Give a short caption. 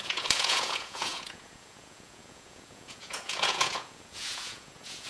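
A hand rubbing rice flour into a cotton cloth: rough swishes of palm and fabric scrubbing, in several bouts.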